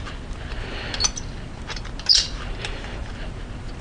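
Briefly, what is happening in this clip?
A small hand tool working the edges of an unbaked polymer clay piece, making faint scattered clicks and scrapes against the work surface.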